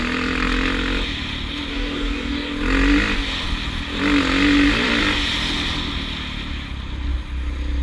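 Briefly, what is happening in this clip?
A motor vehicle's engine running and repeatedly speeding up and easing off, with clattering and rattling mixed in and a heavy low rumble throughout.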